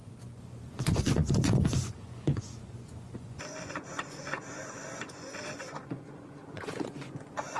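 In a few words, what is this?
cat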